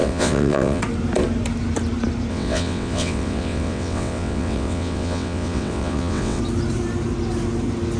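Roti dough slapped between the palms four times in the first second and a half, then a steady low hum with a few faint taps.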